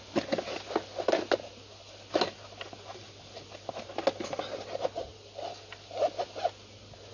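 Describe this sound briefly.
Hands working on parts in a car's engine bay.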